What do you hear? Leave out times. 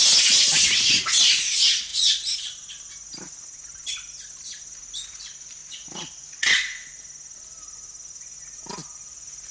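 A group of rhesus macaques feeding.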